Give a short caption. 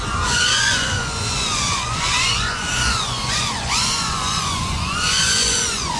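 Small FPV racing quadcopter's brushless motors whining, the pitch sweeping up and down with each punch and chop of throttle.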